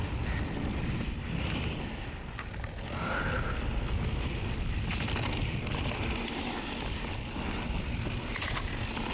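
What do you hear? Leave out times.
Mountain bike riding down a dirt trail: steady wind buffeting on the microphone and tyre rumble, broken by knocks and rattles from the bike over the bumps.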